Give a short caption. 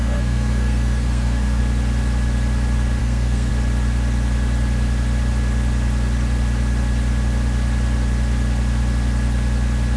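Steady low hum, unchanging throughout.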